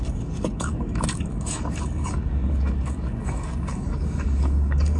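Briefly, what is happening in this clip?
Close-miked chewing and lip-smacking as a person eats a fast-food burger and fries, with many short wet mouth clicks.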